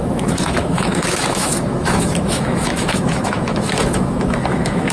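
Clear plastic sheet protectors in a binder crinkling and rustling as the pages are handled and turned, in quiet, irregular crackles and clicks.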